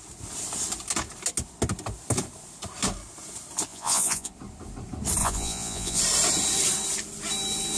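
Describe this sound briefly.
Clicks and knocks of someone moving about and handling things inside a car.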